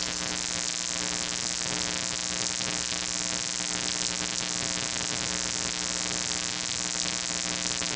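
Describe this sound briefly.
Steady electrical hum with a buzzy stack of overtones and a loud hiss over it.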